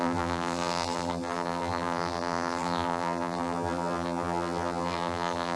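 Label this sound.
wall clock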